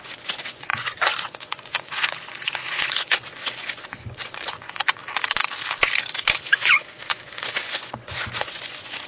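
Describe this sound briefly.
Packaging being unwrapped and torn open by hand: irregular crinkling, rustling and tearing, with many sharp crackles, as a boxed beauty gift set is unboxed.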